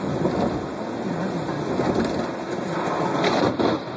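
Car driving on a rain-soaked road, heard from inside the cabin: steady road and tyre noise, with a sudden loud crack about three and a half seconds in.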